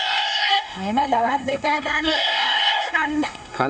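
A goat bleats twice, each call about a second long and rising then falling in pitch.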